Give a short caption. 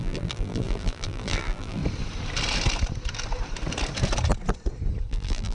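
Mountain bike descending a dirt singletrack at speed: tyres rumbling over the dirt and wind rushing across the microphone, with the bike rattling and knocking constantly over bumps.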